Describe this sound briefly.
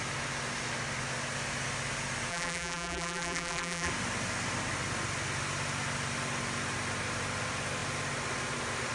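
SHUIFU touchless car-wash machine blasting high-pressure water over a car: a steady hiss of spray over a steady low hum.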